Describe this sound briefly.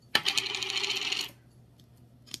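Plastic slime tub being handled and opened: a few light clicks.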